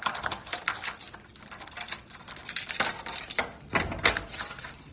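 A bunch of keys jangling and clicking against a door lock, a run of irregular metallic clinks and rattles, as a front door is unlocked and opened.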